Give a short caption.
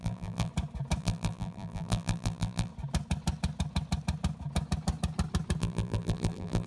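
25 hp Fairbanks diesel stationary engine running on its own after more than 40 years out of service, with a fast, even beat of firing strokes that swells and eases a little. A few sharper knocks stand out over the beat.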